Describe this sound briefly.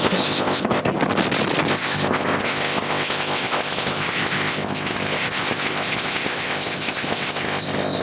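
Strong storm wind blowing across the microphone, mixed with heavy surf breaking: a loud, steady rushing noise.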